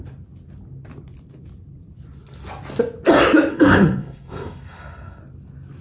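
A person coughing in a short fit, two hard coughs a little past the middle with weaker ones around them: a cough brought on by the pepper heat of the super-hot cheese puffs just eaten.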